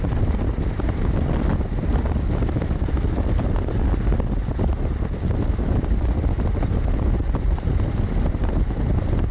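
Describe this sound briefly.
Steady wind rushing over the microphone, mixed with the low road and engine rumble of a moving car.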